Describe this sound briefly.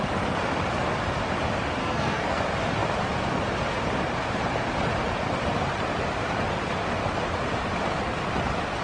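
Water from a fountain's waterfalls pouring over brick walls into a pool: a steady splashing rush.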